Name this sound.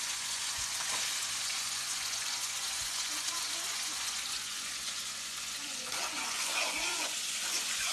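frying food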